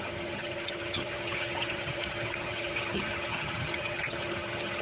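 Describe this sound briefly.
Vegetable manchurian balls deep-frying in hot oil in a steel pan.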